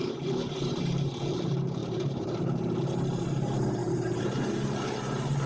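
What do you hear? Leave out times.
Benchtop drill press running with a steady motor hum while boring into a block of pine with a spade bit.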